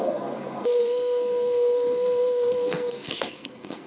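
A single steady tone held for about two seconds, followed by a few short clicks near the end.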